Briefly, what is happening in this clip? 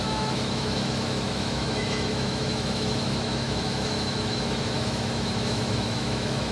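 A steady mechanical hum with a faint high-pitched whine, running evenly under a soft hiss.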